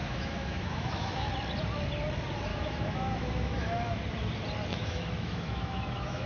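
Outdoor city ambience: a steady low rumble of distant traffic, with faint brief wavering sounds over it.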